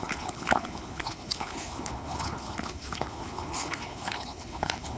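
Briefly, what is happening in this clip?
Small white dog licking a person's nose and lips up close.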